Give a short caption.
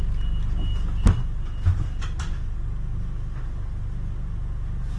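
Scania CN280UB city bus with its Scania DC9 nine-litre engine, heard from inside the cabin: a steady low rumble of engine and running gear.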